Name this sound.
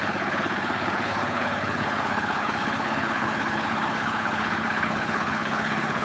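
motorcycle engine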